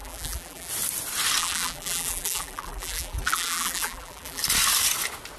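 Plastic berry-picking rake combing through low blueberry shrubs in about six sweeps, each a short scratchy rustle of twigs and leaves, roughly one a second.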